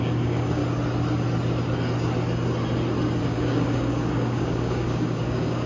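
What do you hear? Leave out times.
Steady low hum of running machinery in a machine shop: one constant low tone under an even rushing noise, with no starts or stops.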